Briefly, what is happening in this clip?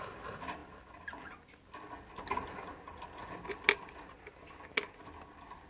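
Budgerigar nestlings stirring on wood shavings inside a wooden nest box: scrabbling, scratching and small clicks, with a few brief faint chirps.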